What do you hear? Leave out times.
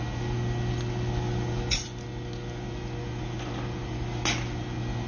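Steady low hum of a wood lathe turning a large maple disc slowly.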